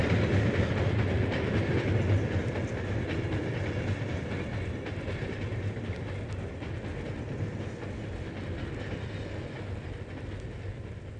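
A train recording played from a vinyl train-sounds record: a train running on the rails, its noise fading steadily away.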